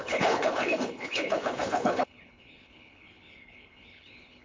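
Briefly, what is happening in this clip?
Feral pigeons cooing.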